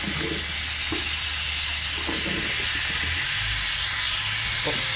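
Tap water running steadily from a barber's shampoo-sink hose into a ceramic basin, an even hiss, with a couple of faint clicks.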